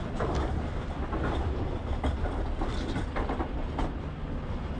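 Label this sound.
garbage truck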